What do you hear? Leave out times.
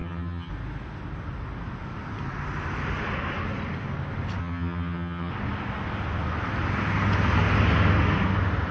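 Street traffic.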